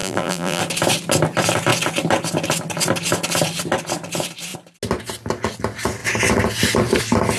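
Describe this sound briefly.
Wooden spoon stirring and working stiff maize-meal porridge (sadza) in a pot: irregular scrapes and knocks against the pot with a faint low hum beneath.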